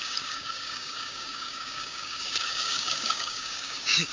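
Water splashing and sloshing as a small hooked taimen thrashes at the surface beside an inflatable boat, over a faint steady hum. A brief louder splash or knock comes near the end.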